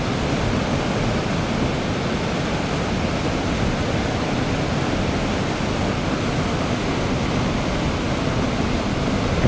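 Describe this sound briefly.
Steady rushing noise of riding aboard a moving narrow-gauge steam train: the rumble of the cars on the rails mixed with wind.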